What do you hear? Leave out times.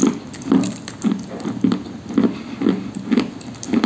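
Close-up biting and chewing of a dry, crumbly, dusty chunk of 'Orsk cream'.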